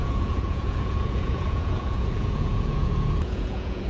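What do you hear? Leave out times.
Diesel engine of a heavily laden cargo barge running as it passes close by.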